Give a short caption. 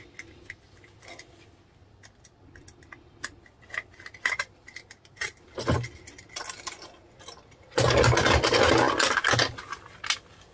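Scattered clicks and clatter of plastic electrical fittings and small metal parts being handled and taken apart with a screwdriver.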